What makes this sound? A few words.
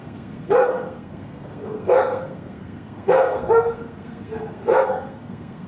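dog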